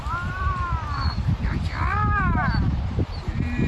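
A dog vocalising excitedly during play: two drawn-out calls that rise and fall in pitch, then a shorter one near the end, over low thuds of movement.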